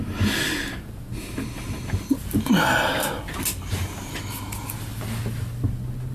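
A man breathing heavily through his nose and mouth, two audible breaths about a second and two and a half seconds in, with small clicks and handling noises between them.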